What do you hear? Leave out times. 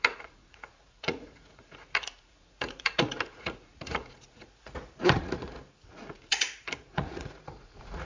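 Socket ratchet wrench clicking in short, irregular runs while turning bolts on a scooter's rear shock mount and engine case.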